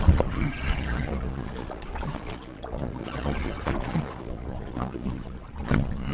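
Wind buffeting the microphone and water slapping against a small boat's hull as it rocks at anchor, with a couple of sharp knocks, the louder one near the end.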